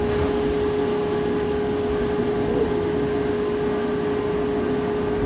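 Strong storm wind over a choppy lagoon: a steady rushing noise with a steady low hum running through it.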